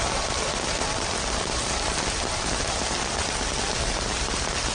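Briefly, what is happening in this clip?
Steady rain: a soft, even hiss dotted with the ticks of many individual drops.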